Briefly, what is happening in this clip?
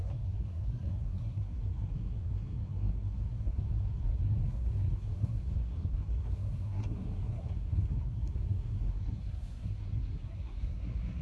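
Steady low rumble of a car heard from inside the cabin as it drives slowly along a wet road.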